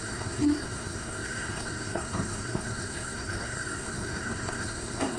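Steel pot of salted water boiling with bulgur dumplings in it, a steady hiss, while a wooden spoon stirs them. A few light clicks, a dull bump about half a second in, and a sharper knock of the spoon against the pot near the end.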